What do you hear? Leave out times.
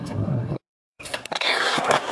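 Skateboard wheels rolling on concrete, with sharp clacks of the board popping and landing and the scrape of a grind on a bench edge.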